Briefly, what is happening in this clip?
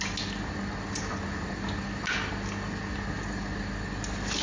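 Oil sizzling and crackling in a kadai as vadai deep-fry.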